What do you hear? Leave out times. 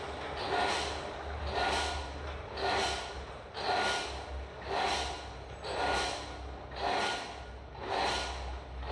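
Steady running of a pressure-washer pump jetting water onto a cassette air conditioner's evaporator, with a strong held tone over a spray hiss.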